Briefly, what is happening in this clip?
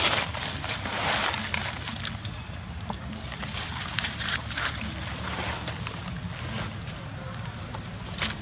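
Dry fallen leaves crackling and rustling as a macaque rummages through and walks on the leaf litter.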